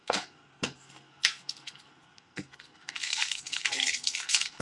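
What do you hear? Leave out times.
Baseball trading cards being handled and flipped through by hand.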